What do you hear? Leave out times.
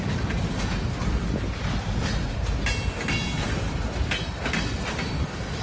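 Freight train of boxcars and a centerbeam flatcar rolling past close by.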